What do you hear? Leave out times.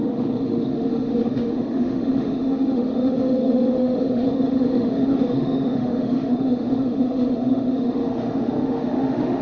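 Steady low rumble and hum of a metro train, an even noise with a droning hum underneath.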